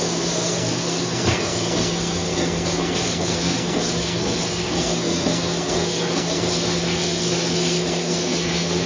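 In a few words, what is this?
tap water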